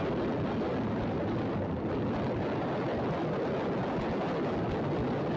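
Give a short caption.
Loud, steady wind rush buffeting the microphone of a camera on a moving motorbike, with no engine note standing out.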